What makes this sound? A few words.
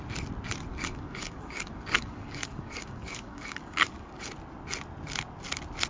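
fish scaling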